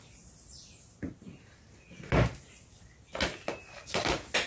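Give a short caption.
Irregular clicks and knocks of a multimeter and its test leads being handled and set down on a wooden workbench.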